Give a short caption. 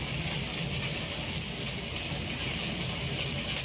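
Steady sizzling from a pot of kangkong adobo with fish cooking on a stove burner.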